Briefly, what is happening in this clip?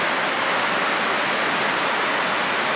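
Steady, loud rush of floodwater welling up into a bathroom and running across its concrete floor.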